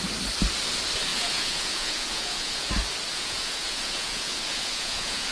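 Steady rushing hiss of falling water from a waterfall, with a few low thumps of the camera being handled about half a second in and again midway. The hiss cuts off abruptly near the end.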